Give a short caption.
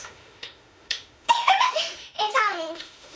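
Girls' voices and laughter, with two longer bursts of loud laughter or giggling.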